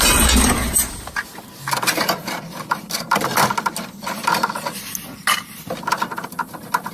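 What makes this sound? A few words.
air conditioner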